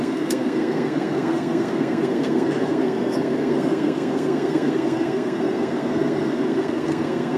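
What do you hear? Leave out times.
Steady cabin noise inside a Boeing 737-300 taxiing, with its CFM56-3 jet engines running at low power under an even low rumble.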